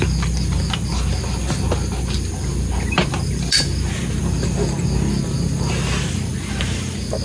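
Steady high chirring of insects, with two sharp clicks about half a second apart near the middle; the second click is louder.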